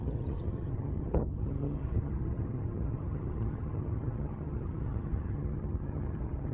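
Onewheel Pint on a Craft & Ride Burris tyre rolling along asphalt: steady low rumble with wind buffeting the microphone, and a faint steady whine from the hub motor.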